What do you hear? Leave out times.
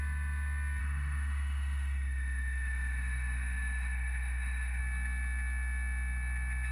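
Onboard sound of the Parkzone Radian Pro's electric motor and propeller running at steady throttle in flight: a steady whine over a constant low hum.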